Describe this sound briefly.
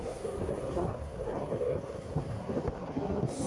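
Taipei Metro train pulling out of an underground station: its motor whine rises in pitch as it accelerates over a steady rumble of wheels on rail.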